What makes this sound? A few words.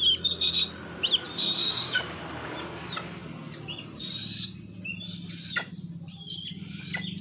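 sea eagle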